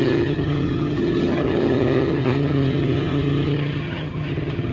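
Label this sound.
ATV engine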